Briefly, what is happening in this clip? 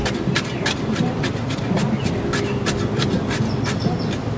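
A steel spade shovel working loose dirt into a fence post hole, breaking up clumps: many short, sharp clicks and scrapes of the blade against soil, over a steady low background noise.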